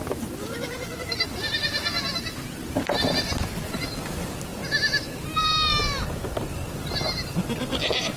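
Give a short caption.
Goat kids bleating again and again in short, high-pitched calls.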